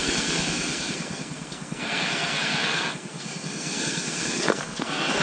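Three slow breaths close to the microphone, each a soft rush lasting one to two seconds, with a faint click about four and a half seconds in.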